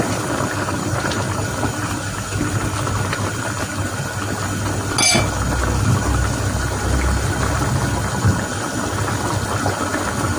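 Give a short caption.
Chickpea and beef stew in tomato sauce simmering in a stainless steel pan on a gas stove, a steady bubbling, stirred with a wooden spoon that knocks lightly against the pan now and then.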